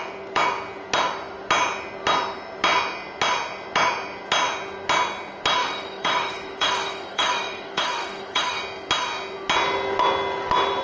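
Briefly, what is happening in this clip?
Hand hammer forging a hot bar on an anvil to draw a square taper. A few light quick taps come first.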